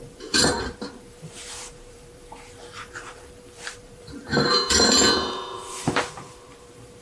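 Clicks and clinks of small metal tools and parts being handled and set down on a tabletop during soldering work: a sharp one about half a second in and a quick cluster around four and a half to five and a half seconds in. A faint steady high hum runs underneath.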